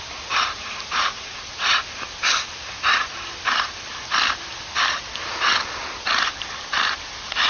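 Rhythmic panting breaths, evenly spaced at about one puff every two-thirds of a second.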